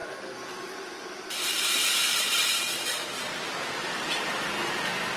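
Workshop machine noise: a steady hiss that starts abruptly about one and a half seconds in, after a quieter stretch of faint handling sounds.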